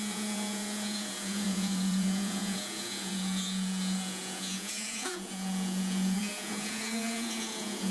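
Small benchtop drill press running with a steady motor hum, its bit boring into a cured polymer clay bead held up against it by hand. There is a brief click a little past halfway.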